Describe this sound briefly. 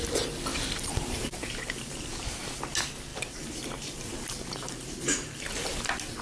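Close-up eating sounds: chewing, with several sharp clicks and cracks from shellfish shells (mussels and crab legs) being handled and pried apart.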